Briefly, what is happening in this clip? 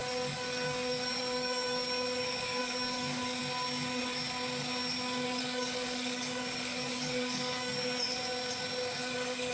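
CNC wood router spindle running steadily with a whine as its carving bit cuts relief detail into a wooden panel, over a continuous hiss of cutting. The low part of the whine wavers now and then.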